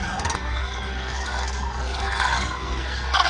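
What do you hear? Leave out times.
A large flock of common cranes calling, many trumpeting calls overlapping in a constant chorus.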